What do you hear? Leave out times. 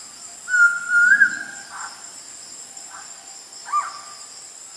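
Black-throated laughingthrush calling: loud separate whistled notes and short phrases.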